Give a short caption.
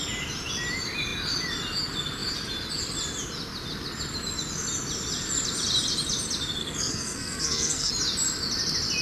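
Small songbirds singing and chirping together in a continuous chorus of rapid trills and twittering, over a faint steady outdoor hiss.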